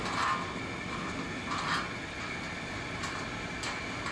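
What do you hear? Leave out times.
A roller shaft being worked into a flanged bearing housing on a steel machine frame: a string of short, light metallic clicks and knocks over a steady background hum.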